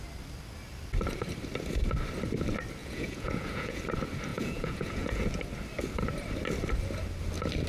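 Footsteps crunching and rustling through dry grass and patchy snow, starting about a second in as irregular small cracks and crackles.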